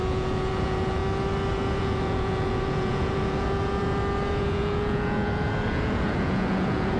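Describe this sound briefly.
Honda CBR600RR's inline-four engine running steadily under way, its note climbing slowly as the bike gains speed, with wind rush underneath.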